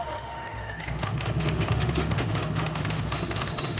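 Samba band percussion, with metal shakers and drums, playing a dense, continuous roll that grows louder about a second in, over crowd voices.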